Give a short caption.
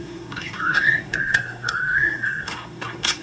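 A small flock of budgerigars chattering: a steady stream of quick chirps and chatter.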